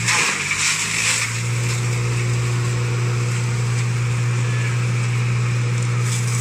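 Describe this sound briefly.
Electric belt-driven chaff cutter and fodder grinder running with a steady hum, with crackling shredding bursts as dry stalks and leaves are fed in; the hum sags briefly under load.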